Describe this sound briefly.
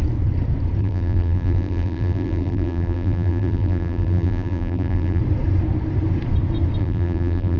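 Steady low rumble of riding along a concrete road.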